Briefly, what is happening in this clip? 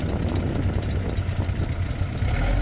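New Holland tractor's diesel engine running steadily under load as it drives a rotary ditcher cutting a paddy-field bund, its pitch dipping and recovering a couple of times.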